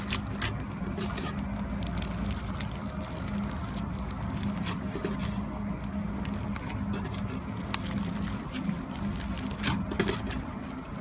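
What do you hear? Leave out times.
Clear slime with blue foam clay and blue beads worked in, squeezed and kneaded by hand: many small crackles and clicks of foam beads popping, with soft squishing, over a steady low hum.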